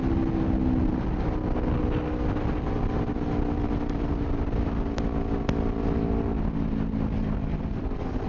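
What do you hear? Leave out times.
Yamaha YZF-R3's parallel-twin engine through an Akrapovič full exhaust at highway speed, its pitch climbing and easing off several times as the throttle is worked.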